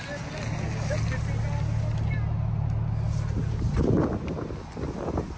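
A car engine running nearby with a steady low hum that grows gradually louder, then a short louder burst of noise about four seconds in. Faint voices are in the background.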